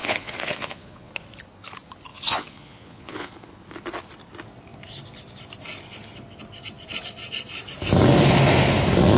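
Light clicks and rustles of a scraper being handled on the bench. About seven and a half seconds in, a supercharged, 1500-horsepower Holden VL Calais engine suddenly starts running loudly nearby.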